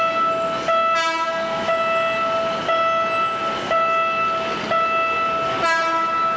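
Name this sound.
crossing signal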